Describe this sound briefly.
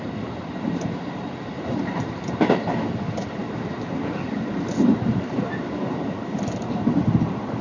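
Train in motion, heard from inside the carriage: a steady running rumble with irregular clacks and knocks from the wheels and track, a few of them louder.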